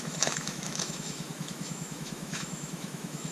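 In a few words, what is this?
tool handling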